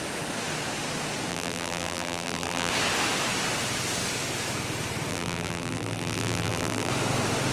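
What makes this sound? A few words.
ocean waves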